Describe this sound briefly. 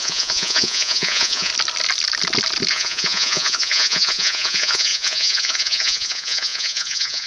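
Food sizzling and crackling in hot oil in a pan.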